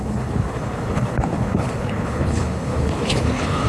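Electric bus pulling in slowly alongside, a steady low rumble of tyres and street noise without an engine note. Two sharp clicks come about one and a half seconds in, a third of a second apart.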